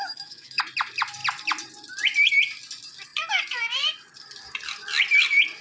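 Indian ringneck parrot calling: a quick run of sharp chirps about a second in, then rising whistled calls and warbling, speech-like chatter, with the same whistled call coming twice.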